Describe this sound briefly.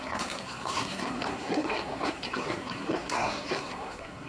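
Close-miked mouth sounds of eating: steady chewing full of crisp crunches and clicks, as raw green leaves are chewed along with rice and spicy stir-fried jumbo squid.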